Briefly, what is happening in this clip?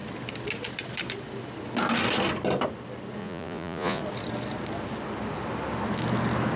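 A carbon surf rod and a spinning reel being handled and taken apart on a plastic truck bed liner: scattered clicks, knocks and rattles as the rod sections are pulled apart and the reel comes off the reel seat.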